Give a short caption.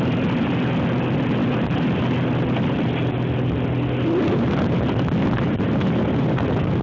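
Motorboat engine running steadily under way, with wind noise on the microphone.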